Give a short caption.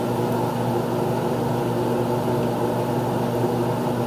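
A steady mechanical hum from a kitchen appliance's motor.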